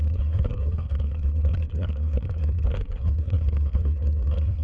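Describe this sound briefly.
Wind buffeting the microphone of a bike-mounted camera as a mountain bike rolls steadily along a dirt track, a heavy continuous rumble. Under it are the tyres crunching on the dirt and small rattles of the bike over bumps.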